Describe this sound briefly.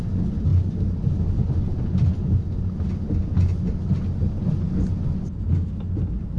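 Inside a Strizh high-speed train coach running at speed: a steady low rumble of the wheels on the rails, with faint light clicks now and then.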